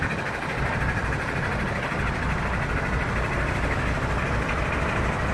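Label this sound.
truck engine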